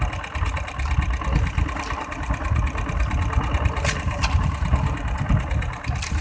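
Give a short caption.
Small engine of an outrigger fishing boat running steadily, with a few sharp knocks scattered through.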